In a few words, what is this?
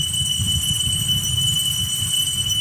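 tone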